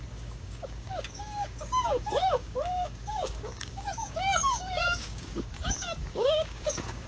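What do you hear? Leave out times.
Young German Shepherd puppies whining and yelping while play-fighting.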